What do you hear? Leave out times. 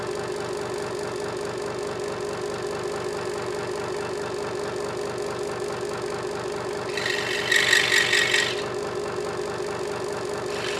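Hegner Multicut 2S scroll saw running with a steady mechanical hum as its blade cuts a small piece of wood.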